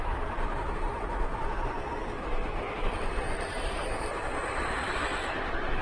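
Rumbling noise of a Korean Air Airbus A220 airliner, heavy and uneven in loudness, with a faint high whine between about three and five seconds in.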